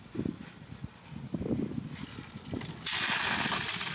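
A bucket of ice water dumped over a man's head, splashing onto him and the concrete driveway: a sudden loud rush of pouring, splattering water about three seconds in.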